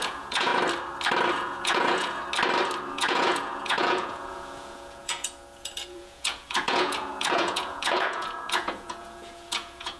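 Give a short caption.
Hydraulic bottle-jack shop press being pumped by its long steel handle.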